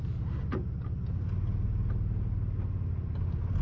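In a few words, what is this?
car engine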